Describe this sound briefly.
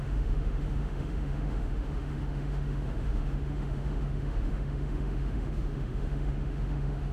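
Motorboat engine running at a steady speed, a low drone with a rushing hiss above it.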